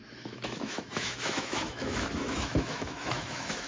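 Cardboard subscription box being opened by hand: steady rustling and scraping of the lid and flaps, with a light knock about two-thirds of the way through.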